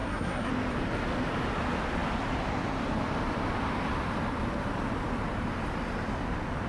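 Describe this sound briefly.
Road traffic on a wide multi-lane city street.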